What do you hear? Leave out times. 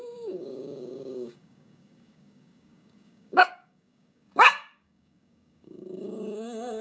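Miniature schnauzer growling, agitated at the sight of a cat.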